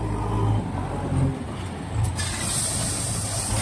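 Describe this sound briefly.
Heavy truck and loading-machine engines running at a stone-loading point.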